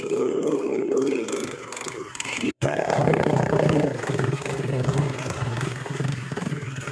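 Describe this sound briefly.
Small motor scooter engines running and revving close by as riders edge through a packed crowd.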